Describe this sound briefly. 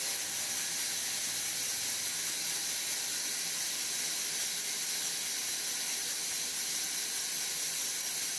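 Horizontal band sawmill running, its blade cutting lengthwise through a log with a steady rushing hiss and a faint hum underneath.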